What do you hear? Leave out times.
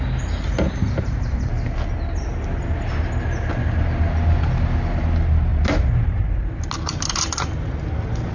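Aluminium foil crinkling and a large kitchen knife tapping and scraping as roasted lamb meat is pulled off the bone: scattered clicks and short rustles.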